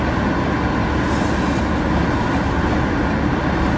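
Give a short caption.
Wind and road noise heard inside a car's cabin as it drives through a blizzard with gusts of about 70 mph: a steady noise of wind against the car mixed with engine and tyre rumble.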